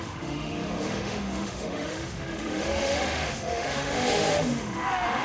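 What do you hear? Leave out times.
Drift car's engine revving hard, the revs climbing and dropping over and over as the throttle is worked through a slide, with tyres skidding.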